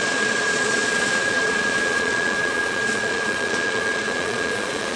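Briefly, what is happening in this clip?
Electric blower fan of an inflatable igloo lawn ornament running steadily: a constant rushing hum with a thin steady whine.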